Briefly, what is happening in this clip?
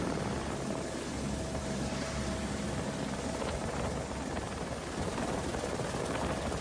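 Rescue helicopter hovering close overhead.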